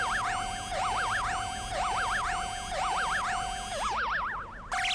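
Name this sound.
crossing bell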